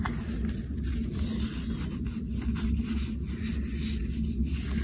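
Trading cards being handled: faint rubbing and light ticks of card stock sliding against card stock as a stack is shuffled through.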